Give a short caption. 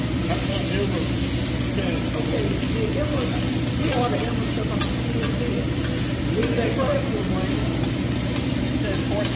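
Steady low drone from the hibachi grill's ventilation, with a constant murmur of voices from the surrounding tables.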